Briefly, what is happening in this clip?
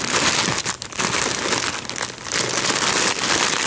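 Plastic packaging crinkling as it is handled: a shirt's clear sealed poly bag and a plastic mailer bag being moved about in the hands. It is a steady crinkle with a few sharper crackles.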